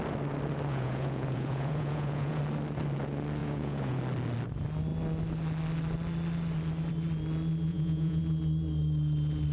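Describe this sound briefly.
Quadcopter drone's electric motors and propellers buzzing steadily in flight, the pitch stepping up and down as the drone manoeuvres.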